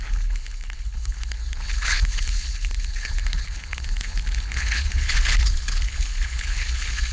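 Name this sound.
skis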